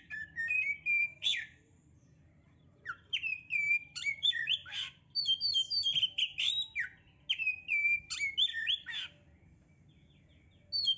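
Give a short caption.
Oriental magpie-robin (black-breasted kacer) singing loudly.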